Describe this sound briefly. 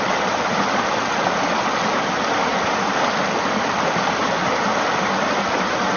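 Shallow rocky brook running over small rapids: a steady, unbroken rush of water.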